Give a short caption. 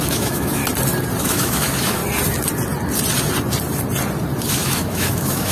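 Hands crumbling clumps of dry, gritty red soil: a continuous grainy crunching and trickle of falling grit, with a couple of sharper crackles.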